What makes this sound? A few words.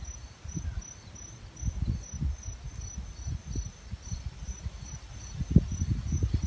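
insects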